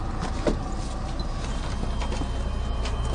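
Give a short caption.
Footsteps and scattered knocks and scuffs as someone climbs up into a semi-truck's cab, over a steady low rumble.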